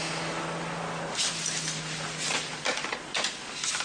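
Scattered clicks and knocks of a desk telephone handset being picked up and a number dialled, over a faint steady low hum.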